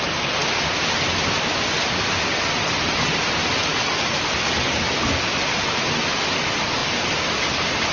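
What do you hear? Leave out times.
Heavy rain falling steadily, a dense even hiss and patter of drops.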